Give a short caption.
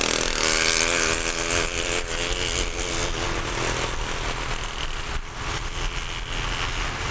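Vintage tractor engines running steadily under ploughing load, with a deep, continuous low rumble.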